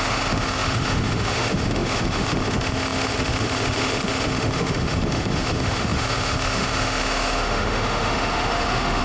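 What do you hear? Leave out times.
The 6.7-litre Cummins ISB diesel engine of a 2018 International 4300 box truck idling steadily.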